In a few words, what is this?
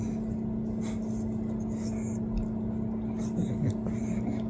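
hum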